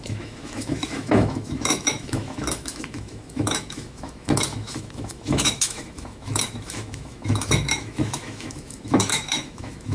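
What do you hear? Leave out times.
Hands kneading dough in a cut-glass bowl: irregular knocks of hand and dough against the glass, with bangles clinking on the wrist.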